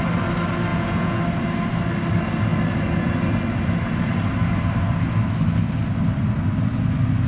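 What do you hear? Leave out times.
John Deere 9RX four-track tractor pulling a Kinze 1205 grain cart across the field: steady, loud engine running under load.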